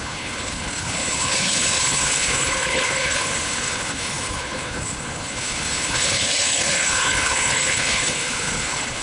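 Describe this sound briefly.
Skyartec Butterfly quadcopter's four brushless motors and propellers whining.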